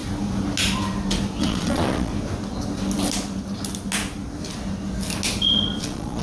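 Water spinach (kangkong) stems being snapped and leaves stripped by hand: a series of crisp snaps a second or so apart, over a steady low hum.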